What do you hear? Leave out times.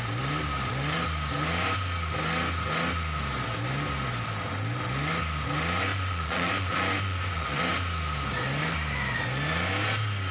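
Three-cylinder van engine, which burns oil and smokes, heard from inside the cab: it runs at a steady idle.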